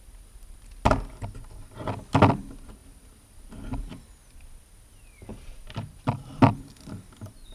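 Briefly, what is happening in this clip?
Lego Technic plastic parts being handled as pneumatic tubing is pushed onto the cylinder fittings: irregular small plastic clicks and taps.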